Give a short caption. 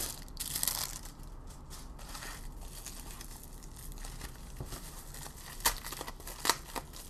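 Plastic mailer packaging crinkling and crackling under the hands as a white bubble mailer is drawn out of a black poly mailer bag and handled. The crackling is irregular.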